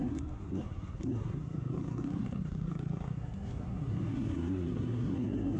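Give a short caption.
Enduro dirt bike engine running as the bike is ridden over a rough trail, its revs rising and falling with the throttle, with a few brief knocks from the bike over the ground.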